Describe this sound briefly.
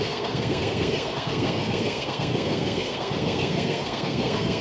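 Indian Railways express of ICF passenger coaches passing close by at speed, the wheels beating a steady clickety-clack over the rail joints under a rushing hiss.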